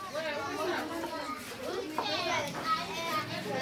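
A roomful of children chattering at once, many voices overlapping into an indistinct hubbub with no single speaker standing out.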